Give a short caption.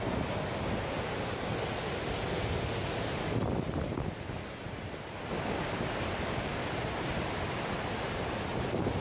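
A large waterfall in full flow: heavy white water rushing steadily into a rocky gorge.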